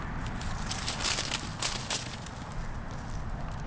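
Wind buffeting the microphone in a steady low rumble, with a stretch of crackling, rustling noise between about one and two seconds in, like dry leaves crunching.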